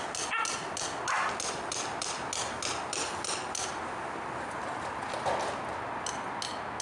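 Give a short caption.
Cardigan Welsh Corgi gnawing on a hard plastic ball.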